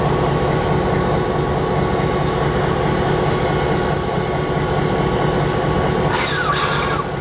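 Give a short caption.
A steam locomotive approaching slowly with a steady hiss of steam, growing louder.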